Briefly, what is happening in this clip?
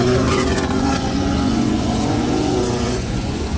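Off-road jeep engines revving as the jeeps drive through a shallow river crossing, with water splashing under the wheels.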